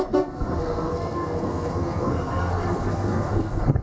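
A car horn toots twice briefly at the start, over the low, steady rumble of a late-1960s Pontiac Bonneville's V8 moving slowly past.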